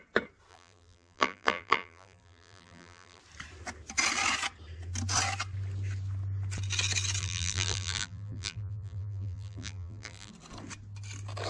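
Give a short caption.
A steel mason's hand tool scraping mortar into and along a joint against a cultured stone sill cap.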